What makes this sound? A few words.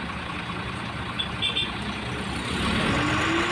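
bus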